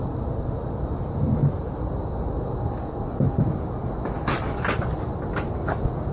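Steady low outdoor background rumble. About three and a half seconds in there is a brief pitched sound, and a few sharp clicks come near the end.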